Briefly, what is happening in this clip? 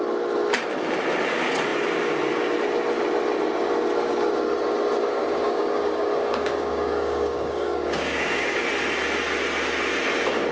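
A 1938 geared-head lathe running with its empty, unclamped three-jaw chuck spinning: a steady motor hum and gear whine from the headstock.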